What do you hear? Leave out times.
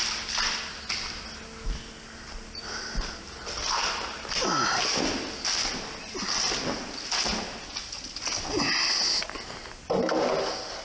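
Scattered knocks and handling noises with low mumbling and breathing as a petrol power screed is got ready on wet concrete.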